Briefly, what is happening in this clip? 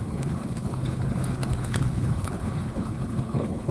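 Cats eating dry kibble from plastic trays, with scattered small crisp crunches and clicks, over a steady low mechanical hum.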